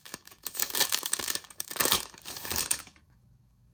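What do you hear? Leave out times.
Product packaging being crinkled and torn open.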